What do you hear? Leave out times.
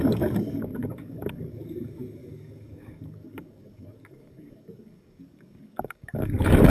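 Scuba diver's regulator heard underwater.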